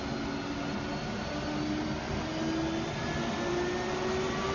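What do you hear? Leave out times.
Garrett TPE331-6 turboprop engine on an automatic cold start.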